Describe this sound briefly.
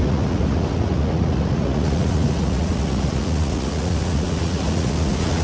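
Roaring Meg waterfall: water pouring and crashing down a rock face in a loud, steady rush.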